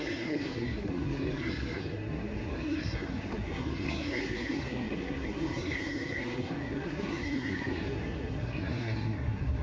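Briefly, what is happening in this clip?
Norfolk Southern intermodal freight train rolling past, its container-laden well cars clattering steadily on the rails with recurring steel wheel squeal.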